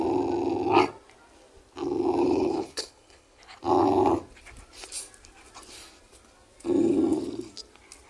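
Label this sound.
dog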